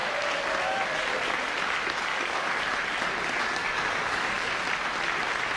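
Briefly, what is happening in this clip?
A large seated crowd applauding steadily.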